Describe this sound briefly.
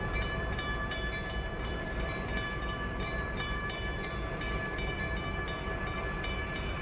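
Grade-crossing bell ringing rapidly over the low rumble of an approaching diesel freight train.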